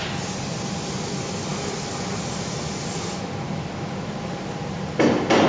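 Aerosol can of mold-release agent spraying into a steel compaction mold, a steady hiss lasting about three seconds. Near the end come two short, louder noises.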